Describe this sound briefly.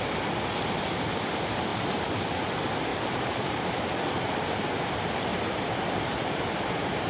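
A cascading mountain waterfall rushing over boulders, a steady, loud, unbroken rush of falling water.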